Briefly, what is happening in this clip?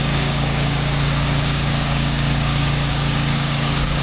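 Pressure washer's engine running steadily under load, with the hiss of high-pressure water spraying onto the paving.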